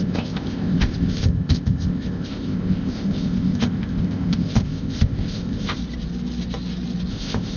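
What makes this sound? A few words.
machine hum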